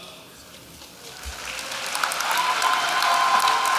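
Audience applause that starts about one and a half seconds in and builds, with scattered individual claps and one person holding a long cheer over it.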